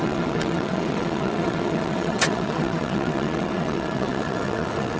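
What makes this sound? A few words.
tractor engine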